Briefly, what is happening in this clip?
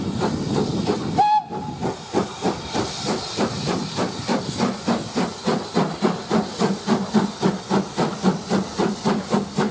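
Steam locomotive hauling a passenger train past at close range.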